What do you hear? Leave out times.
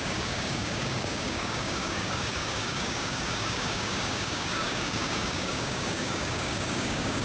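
Heavy thunderstorm downpour.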